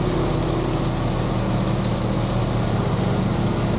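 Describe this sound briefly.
Heavy equipment working gravel: an engine running steadily under a constant noisy rattle and rumble.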